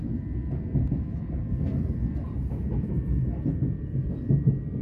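A c2c electric passenger train running along the line, heard from inside the carriage: a steady low rumble of wheels on rail with a faint steady high tone. A few short clicks and knocks from the rails come through it.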